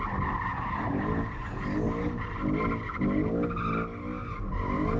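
BMW M3 E92's naturally aspirated 4.0-litre V8 revving hard, the revs swinging up and down about once a second, with the rear tyres squealing steadily as the car drifts in circles, heard from inside the cabin.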